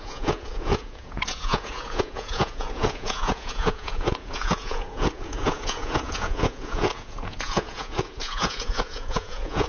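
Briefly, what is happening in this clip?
Freezer frost being bitten and chewed, a dense, unbroken run of crisp crunches and crackles.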